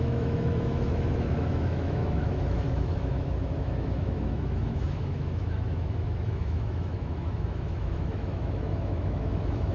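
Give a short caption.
The bus's MAN D2066 10.5-litre six-cylinder diesel engine and drivetrain running under way, heard on board as a steady low rumble with engine notes that change as it drives.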